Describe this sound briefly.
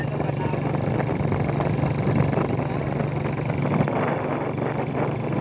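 A vehicle's engine running steadily with wind and road noise as it drives along, a constant low hum under the rush.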